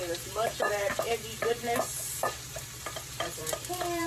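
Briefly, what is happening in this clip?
Beaten egg being scraped out of a stainless steel mixing bowl into a hot frying pan: a utensil clicks and scrapes against the metal bowl, with a few short squeaky scrapes, over a steady sizzle from the pan.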